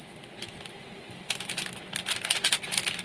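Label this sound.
food packet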